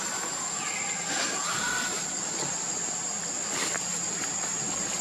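Outdoor ambience dominated by a steady, high-pitched insect drone, with a couple of faint short chirps about a second and two seconds in.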